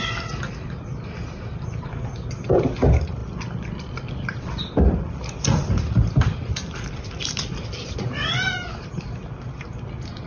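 Cats crowding a treat tube: one gives a short meow at the very start and another meows longer, its pitch wavering, about eight and a half seconds in. Several dull thumps come between about three and six and a half seconds in.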